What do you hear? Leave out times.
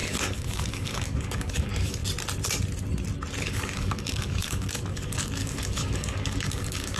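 Clear cellophane shrink-wrap being torn open and peeled off a cardboard perfume box by hand, with irregular crinkling and crackling throughout.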